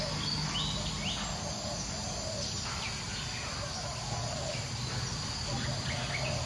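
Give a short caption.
Outdoor ambience of insects and birds calling, with short repeated chirps over a steady low hum.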